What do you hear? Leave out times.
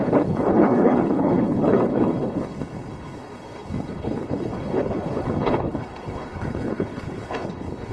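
Church bells ringing.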